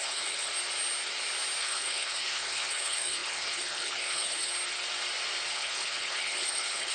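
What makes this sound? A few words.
electric drill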